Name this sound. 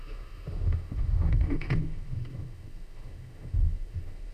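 water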